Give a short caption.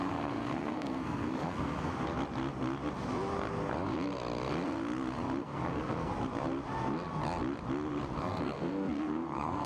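Onboard sound of a Suzuki RM-Z450 four-stroke motocross bike at full race pace, its engine revving up and dropping back through gear changes, with other race bikes close by.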